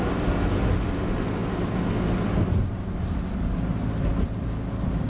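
Car interior noise while driving: a steady low engine and road rumble, with the higher road hiss thinning out about two and a half seconds in.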